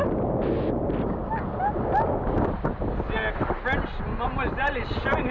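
Strong wind buffeting the microphone aboard a sailing yacht heeled over under full sail: a loud, steady rush. Indistinct voices join in over it during the second half.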